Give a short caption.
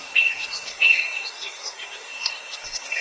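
A flock of barn swallows twittering.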